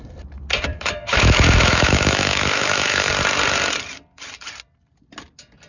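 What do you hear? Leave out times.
Cordless DeWalt 20V brushless impact driver blipped a couple of times.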